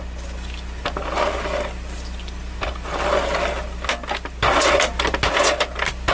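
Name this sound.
tape runner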